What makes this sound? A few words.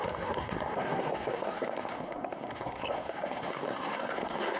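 skateboard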